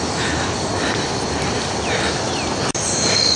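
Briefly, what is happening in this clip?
Crickets chirping in the forest.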